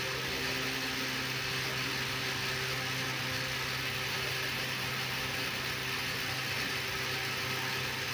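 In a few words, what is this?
machine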